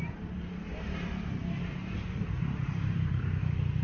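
A motor vehicle's engine running close by in the street, growing louder over a few seconds as it draws near, with a low steady rumble over general traffic noise.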